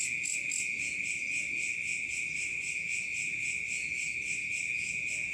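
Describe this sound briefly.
Crickets and other insects calling together: one steady high trill.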